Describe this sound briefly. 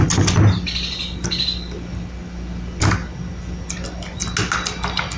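A hand covered by a plastic bag squishing and kneading a wet food mixture with crushed chips in a bowl.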